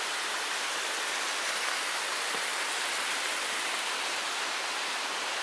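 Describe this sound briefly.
Steady rush of water from a mountain stream, with a few faint ticks over it.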